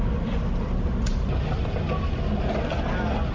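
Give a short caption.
Steady low vehicle rumble heard from inside a car, with a few faint clicks.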